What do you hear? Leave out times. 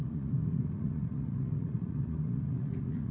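Steady low rumble of simulated Airbus A320 flight-deck noise, engines and airflow, played through the full-flight simulator's sound system.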